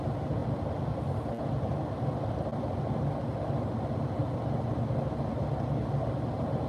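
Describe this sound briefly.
Steady road and tyre noise heard inside a car cruising at motorway speed.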